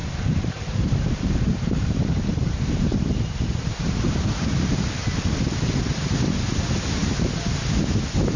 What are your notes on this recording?
vento tra il granoturco a Villastanza (settembre 2007)